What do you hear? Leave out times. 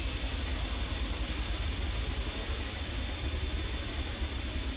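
Steady low rumble with an even hiss above it, with no distinct events.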